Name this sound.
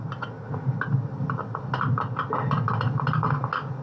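distributor cap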